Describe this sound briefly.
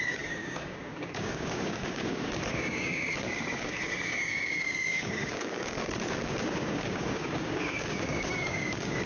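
Fireworks display with dense, unbroken bangs and crackling from shell bursts.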